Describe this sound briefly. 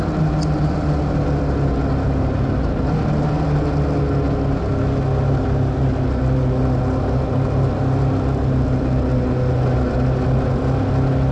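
Legends car's Yamaha four-cylinder motorcycle engine heard from inside the cockpit while racing.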